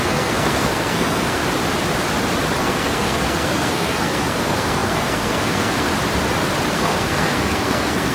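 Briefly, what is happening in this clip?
Steady rushing of flowing river water, an even noise with no breaks.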